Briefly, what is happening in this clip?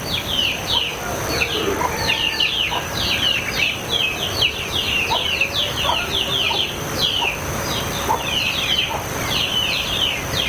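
A chorus of small songbirds chirping without a break, many short falling chirps overlapping, with chickens clucking underneath.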